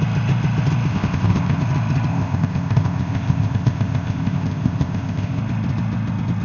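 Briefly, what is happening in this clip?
1973 Harley-Davidson 440 snowmobile's two-stroke twin-cylinder engine idling steadily.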